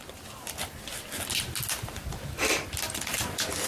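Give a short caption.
Foil Pokémon card booster pack wrapper being torn open and handled, with irregular soft crackles and clicks.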